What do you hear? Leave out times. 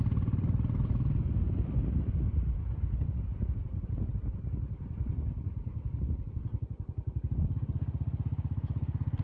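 Motorcycle engine running steadily while under way, a continuous low rumble with wind noise on the microphone.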